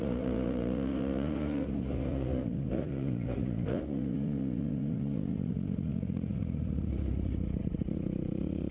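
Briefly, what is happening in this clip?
Kawasaki KX250F four-stroke single-cylinder dirt bike engine revving up and falling back over and over as the bike accelerates, shifts and slows around a motocross track, with a few sharp knocks from the bike over the bumps.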